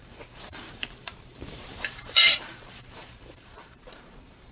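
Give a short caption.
Cutlery and a china plate clinking, with soft rustling and small clicks as fried chicken is handled at the table.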